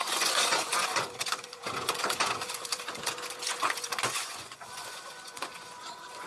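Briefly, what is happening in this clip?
Car crushing machine at work on a scrap car: irregular sharp cracks, snaps and creaks of the car body, over a steady machine tone that drops out and comes back.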